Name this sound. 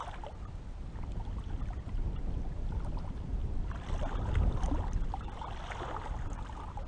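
water lapping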